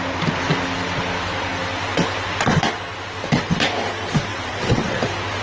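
A dozen or so sharp knocks and clatters at irregular intervals, the loudest in the middle, over a steady low hum.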